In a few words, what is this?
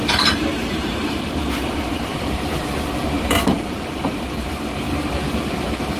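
dishes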